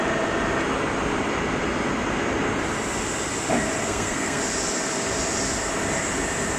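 Hydraulic power unit of a butt fusion machine running steadily, its electric pump giving a continuous mechanical whir. About two and a half seconds in, a high hiss of oil flow joins it as the control lever is worked, and there is a single click a second later.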